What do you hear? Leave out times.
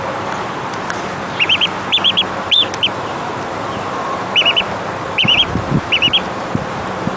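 Mallard duckling peeping.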